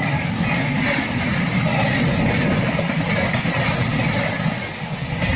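Steady rumble of a train running on the rails, heard at an open carriage window, with the coaches of another train passing on the next track.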